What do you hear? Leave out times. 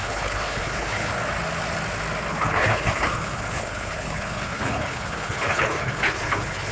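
Caterpillar E120B hydraulic excavator's diesel engine running, its level swelling and easing as the machine works. Irregular sharp cracks and knocks sound over it throughout.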